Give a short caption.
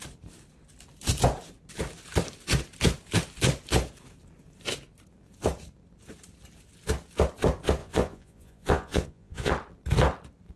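Kitchen knife chopping on a wooden cutting board: irregular runs of sharp knocks with pauses between.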